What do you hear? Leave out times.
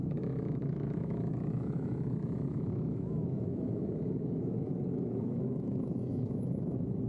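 Many motorcycle engines running together in a slow-moving column, forming a steady dense drone.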